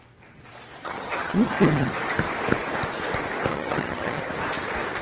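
Audience applause, starting about a second in and holding steady, with a brief voice calling out in it near two seconds in.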